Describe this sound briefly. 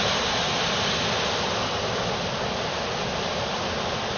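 Loud, steady rush of whitewater pouring over rocks in mountain river rapids and small cascades.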